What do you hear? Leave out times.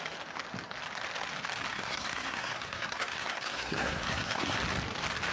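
Steady rain pattering on a clear plastic umbrella overhead: a dense crackle of many small drop hits.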